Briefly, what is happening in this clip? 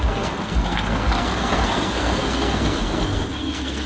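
Lowered Toyota Tazz hatchback driving slowly past, its engine running steadily with a low rumble.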